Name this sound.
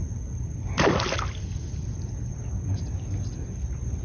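splash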